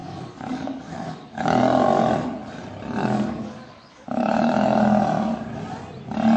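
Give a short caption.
Lions snarling and growling in a fight between lionesses and a male lion. Lower growling comes first.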